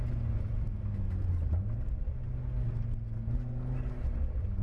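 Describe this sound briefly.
Audi car engine heard from inside the cabin under hard driving, its revs climbing and dropping several times with throttle and gear changes.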